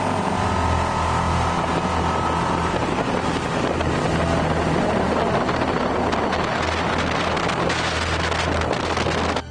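Small motorboat's engine running steadily at speed, with wind buffeting the microphone over a steady low hum. It cuts off sharply near the end.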